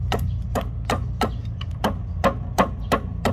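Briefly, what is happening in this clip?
A large knife set against a rosewood axe-handle blank.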